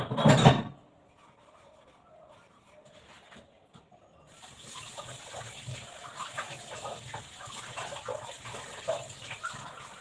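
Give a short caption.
Dishes being washed under a running kitchen tap: metal utensils clink and clatter against each other and the sink, some ringing briefly.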